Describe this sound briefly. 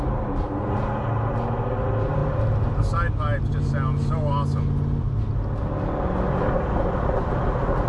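The 1965 Corvette's 327 cubic-inch Chevy V8 running under way through its side exhaust.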